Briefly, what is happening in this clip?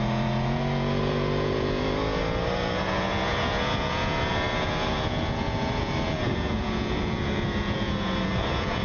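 2009 Yamaha R1 race bike's crossplane inline-four engine running hard, its pitch rising and falling again and again as the rider works the throttle and gears, over a steady rush of wind.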